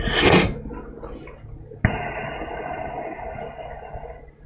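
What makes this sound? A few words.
sigh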